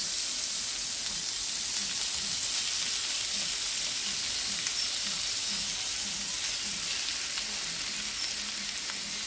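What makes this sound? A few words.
frying food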